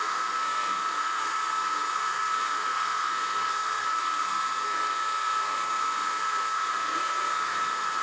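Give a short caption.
Atomstack X20 Pro diode laser engraver running while it etches stainless steel: a steady, loud high whine over an even hiss of rushing air, unchanging throughout.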